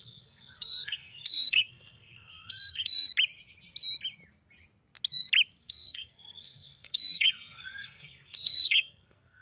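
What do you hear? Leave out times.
Caged prenjak singing.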